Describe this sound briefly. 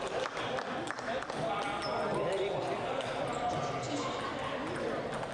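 Table tennis balls clicking off tables and bats across a busy sports hall, many short, sharp clicks at irregular times, over a steady hubbub of voices.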